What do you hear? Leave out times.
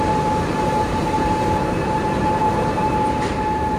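Metal-cutting machine tool running in a machine shop: a steady high whine over continuous mechanical rumble.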